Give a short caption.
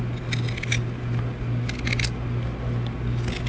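A metal spoon scraping the skin off a fresh ginger root in short, quick strokes, coming in little runs of several scrapes with brief pauses between, over a low steady hum.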